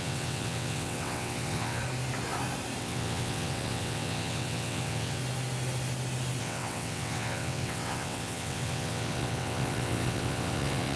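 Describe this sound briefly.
Steady loud hissing, like rushing air, over a low hum from shop machinery.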